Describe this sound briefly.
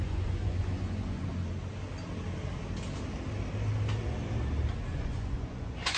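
Impact wrench running in short bursts on bolts.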